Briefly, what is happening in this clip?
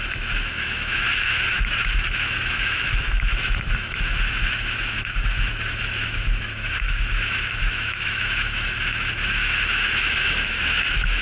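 Polaris Sportsman 850 ATV riding a gravel trail: its parallel-twin engine runs steadily under way, with tyres crunching over gravel and low thumps from bumps.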